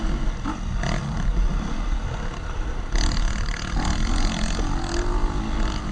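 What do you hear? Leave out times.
KTM 250 SX-F's single-cylinder four-stroke engine revving hard and dropping back again and again as the bike is ridden flat out around a motocross track.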